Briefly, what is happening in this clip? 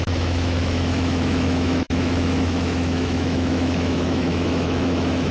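Steady drone of a single-engine propeller airplane's engine and propeller, heard from inside the cabin in flight.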